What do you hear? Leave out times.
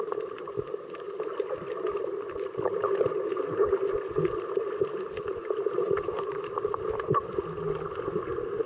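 Underwater sound picked up by a submerged camera.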